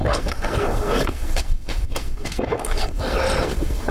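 Close-miked gulping and slurping of water thick with soaked seeds from a glass, a steady run of swallows with many wet mouth clicks.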